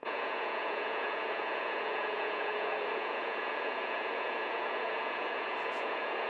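CB radio receiver hissing with steady static between transmissions, its squelch open and no one talking. It starts just after a brief gap and holds level, thin and band-limited like radio audio.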